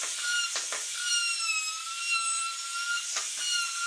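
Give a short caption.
Compact trim router running at a steady high whine, its pitch wavering slightly as the bit cuts along the edges of wooden parts, with repeated short rasping bursts as it bites into the wood.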